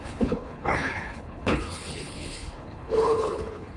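A man breathing hard during burpees, with sharp exhales and a longer voiced huff a few seconds in. One sharp smack comes just under two seconds in.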